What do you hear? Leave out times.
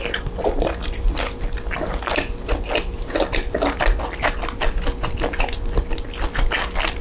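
A person eating close to a microphone: wet chewing and biting, with many small sharp crackling clicks.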